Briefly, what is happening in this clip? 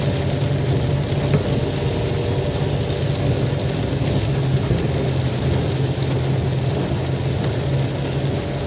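Car driving in heavy rain, heard from inside the cabin: a steady engine and road hum with rain on the windshield.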